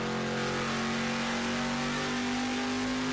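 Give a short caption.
Ford 289 small-block V8 in a drag car running on a chassis dyno.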